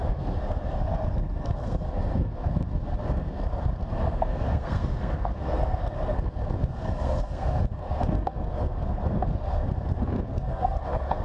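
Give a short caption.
Wind buffeting a handlebar-mounted action camera on a road bike riding at speed, a loud, steady rush and rumble with the hum of the tyres on the asphalt underneath.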